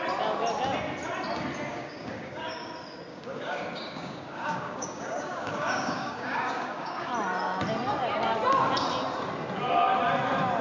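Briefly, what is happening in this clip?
Basketball dribbled and bouncing on a hardwood gym floor during game play, with players and spectators calling out.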